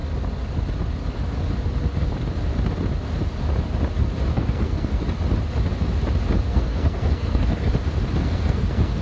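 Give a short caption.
Wind buffeting on the microphone and road roar from a 2020 BMW M2 Competition at track speed, with the car's twin-turbo straight-six faintly audible underneath and rising in pitch under acceleration at times.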